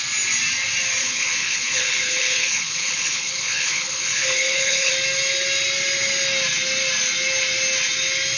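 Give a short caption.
Small handheld electric power tool running steadily with its motor whine at an even pitch, working against the wood of a counter.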